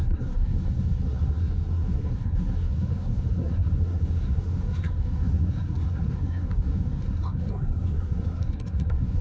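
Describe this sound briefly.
Steady low rumble of a moving road vehicle's engine and tyres, heard from inside the cabin.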